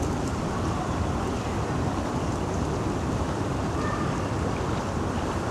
Ilciukai, Lithuania, at river
rivershore soundscape. windy day.
Utenos rajono savivaldybė, Utenos apskritis, Lietuva, 5 April 2020